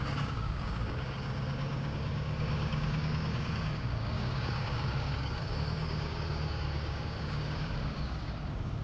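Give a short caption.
Ford F550 truck's engine idling steadily.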